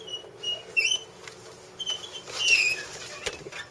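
Birds calling: a handful of short, high, squeaky chirps with gliding pitch, about one a second, over faint steady harbour background.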